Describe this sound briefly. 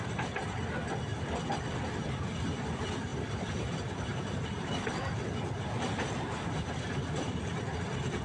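Tatra T3SU tram running along the line, a steady loud rumble of wheels on rails and running gear heard from inside the car.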